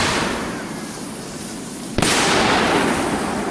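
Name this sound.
fireworks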